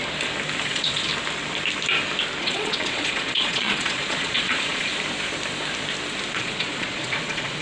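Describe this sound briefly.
Chicken nuggets deep-frying in hot oil.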